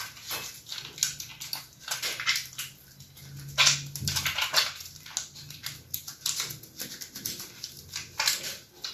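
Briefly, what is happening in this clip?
Soapy, lathered hands rubbing and squelching together in an uneven run of short wet smacks and rustles.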